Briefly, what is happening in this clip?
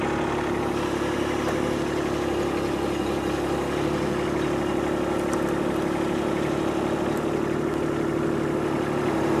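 Kubota B2601 compact tractor's three-cylinder diesel engine running while its front loader lifts a log.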